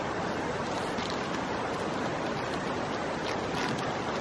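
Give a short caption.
Steady rush of a river running past.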